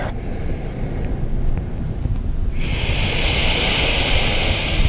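A long audible breath through the nose or mouth: a steady hiss that starts nearly three seconds in and lasts about two and a half seconds, with a faint rising whistle near its end.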